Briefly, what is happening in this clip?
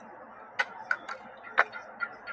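Cadets' drill rifles being handled in unison drill movements: a dozen or so sharp clacks and slaps of hands on rifles, unevenly spaced, over a faint background murmur.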